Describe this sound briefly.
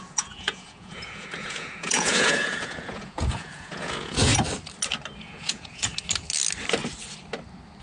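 Scattered metal clicks and taps of a spark plug socket, extension and ratchet against the engine as a new spark plug is threaded in and tightened, with a few brief rustles of hands working in the engine bay.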